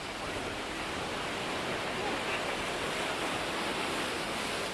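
Ocean surf washing up the beach, a steady rushing.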